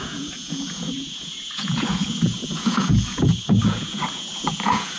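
Swamp water sloshing and splashing in irregular swishes and knocks, busiest between about one and a half and three and a half seconds in, as someone wades or works through deep water, over a steady high drone of insects.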